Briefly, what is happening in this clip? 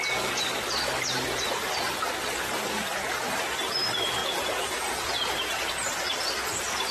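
Shallow creek running over rocks, a steady rushing trickle, with a few short bird chirps scattered through.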